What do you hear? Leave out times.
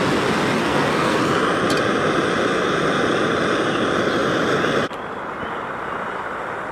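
Small canister-top backpacking stove on a butane/propane canister: a few clicks as it is lit.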